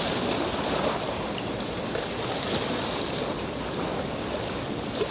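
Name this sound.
sea waves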